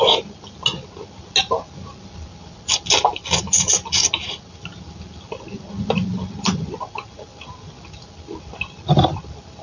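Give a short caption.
Kerupuk crackers being bitten and chewed together with chicken porridge. Several bouts of crisp crunching.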